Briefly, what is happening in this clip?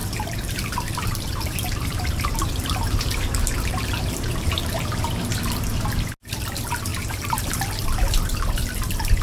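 Metal spoon stirring wet yogurt-and-spice marinade and raw mutton pieces in a glass bowl: a steady run of small squelches, wet clicks and scrapes, over a low hum.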